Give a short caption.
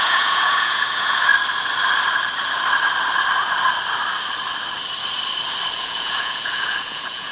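A long, slow exhale of a held breath close to the microphone, starting abruptly and fading away gradually.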